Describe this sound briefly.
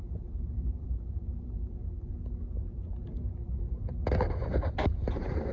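Steady low rumble and hum of a lifeboat's engine running alongside, with three louder rushing swells.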